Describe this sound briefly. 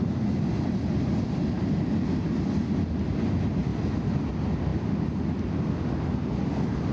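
Wind blowing across the microphone: a steady, loud noise without any distinct tone, heaviest in the low range.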